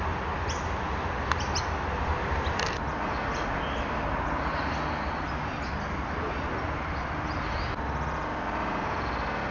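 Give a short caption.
Steady outdoor background noise with a low rumble and faint, scattered bird chirps.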